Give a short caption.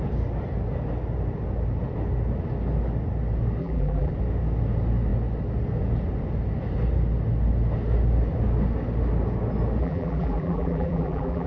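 Aonami Line train set 1101 running between stations, heard from inside the passenger car: a steady rumble of wheels and running gear with a faint steady hum.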